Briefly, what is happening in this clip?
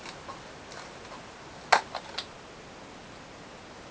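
A plastic motor-oil bottle being handled and opened.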